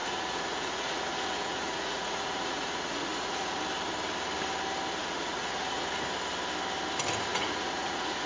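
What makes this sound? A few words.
chisel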